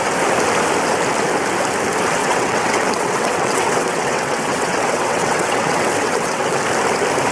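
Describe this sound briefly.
A rocky creek rushing and splashing over boulders and stones in a steady, even wash of water.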